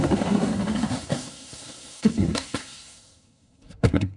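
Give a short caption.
Powder- and paint-filled objects dropped from a height and bursting on a hard floor.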